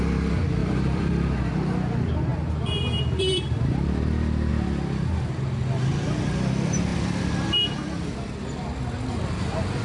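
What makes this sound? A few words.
crowd and engine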